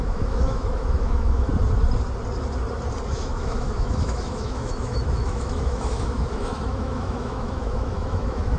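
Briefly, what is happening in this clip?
Honeybees buzzing steadily in a crowd over the open top bars of a queenless split hive, with a low rumble underneath.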